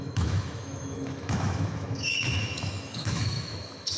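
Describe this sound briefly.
Basketball bouncing on a hardwood court floor as it is dribbled and passed: a string of sharp thuds.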